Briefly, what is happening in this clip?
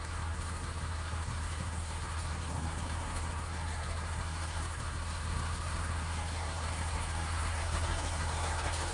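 Zetor 5011 tractor's three-cylinder diesel engine running steadily under load as it pulls a two-furrow plough through meadow sod.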